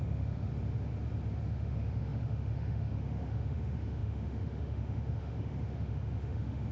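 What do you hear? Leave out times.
Cummins ISL9 inline-six diesel of a NABI 40-SFW transit bus running steadily, heard from inside the bus. It is a constant low drone with no clear revving or shifts.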